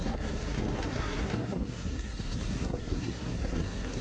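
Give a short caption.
Wind rushing over a mountain bike's point-of-view camera microphone during a downhill run, over the steady noise of knobby tyres rolling on a dry dirt trail.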